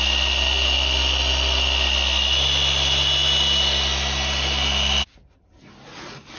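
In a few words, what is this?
polisher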